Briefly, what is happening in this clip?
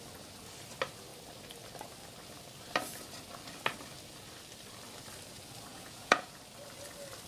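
Wooden ladle serving stewed beans from an earthenware pot into a clay bowl: sharp knocks and scrapes of the ladle against the clay rims, about a dozen in all, over a steady low hiss.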